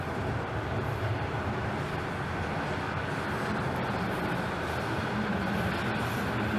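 Steady running noise of a TTC Line 4 Toronto Rocket subway train heard from inside the car while it travels between stations: a low rumble of wheels on rail, with a faint motor hum near the end.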